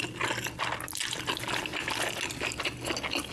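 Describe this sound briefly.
Close-miked eating of a mushroom cheeseburger: biting and chewing, with many short, sharp, irregular mouth clicks and light crunches.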